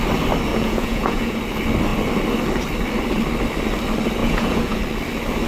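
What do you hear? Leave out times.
Mountain bike riding fast down dirt singletrack: a steady rush of knobby tyres rolling on packed dirt and wind on the microphone, with a few sharp rattles from the bike over bumps.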